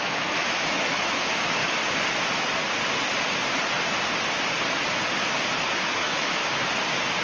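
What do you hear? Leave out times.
Waterfall, heard up close: a steady, loud rush of water plunging onto rocks and splashing down the stream below.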